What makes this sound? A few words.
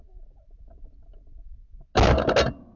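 shotgun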